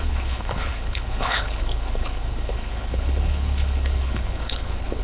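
Close-miked chewing and mouth sounds of someone eating, with scattered small clicks and taps; near the end a metal serving spoon clinks in the soup pot.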